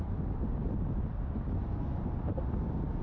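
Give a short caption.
Steady road and engine noise of a car driving at expressway speed.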